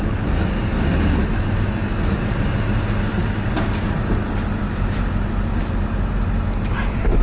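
Chevy Silverado 2500 HD's 6.6-litre V8 running steadily with a low drone. A loud knock comes near the end, followed by a short clatter.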